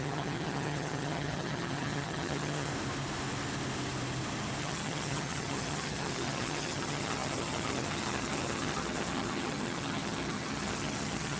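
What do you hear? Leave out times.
Heavy rain falling steadily.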